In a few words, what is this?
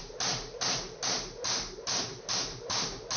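jump rope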